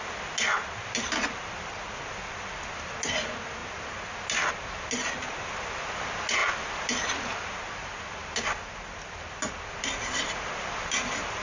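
A spatula knocking and scraping against a metal wok while a thick pork stew is stirred: about a dozen sharp, irregular clacks, roughly one a second.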